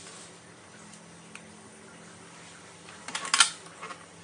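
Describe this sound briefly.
Thin printed card being folded and creased by hand on a scoring board: faint taps and rustles.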